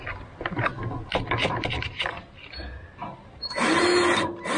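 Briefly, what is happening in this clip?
Cordless electric grease gun pumping grease into a tractor PTO shaft's grease fitting.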